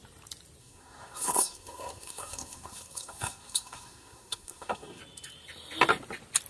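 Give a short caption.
A person slurping and chewing a mouthful of instant ramen noodles, with scattered sharp clicks through the chewing.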